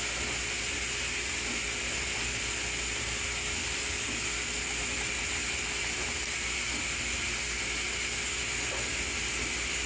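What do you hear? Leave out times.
Steady hiss with a low hum and a faint steady tone underneath, unchanging throughout: background room tone and recording noise.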